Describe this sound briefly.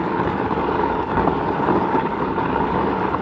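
Onewheel XR riding over a gravel dirt trail: a steady, dense crunch and crackle of the tyre rolling on grit, with a steady whine from the hub motor.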